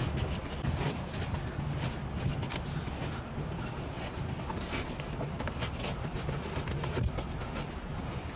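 Handling noises from a seat cover being worked onto a car's rear seat by hand: faint rustling and a few short knocks, the sharpest about six and a half seconds in, over a low steady hum.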